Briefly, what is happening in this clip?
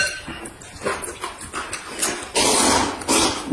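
Noodles being slurped with chopsticks in a string of short, noisy bursts.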